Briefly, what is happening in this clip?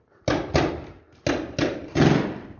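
Paintball markers firing, a handful of sharp pops.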